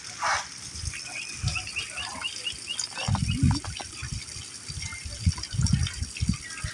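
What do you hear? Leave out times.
Two big spotted cats growling in short, low bursts as they tussle.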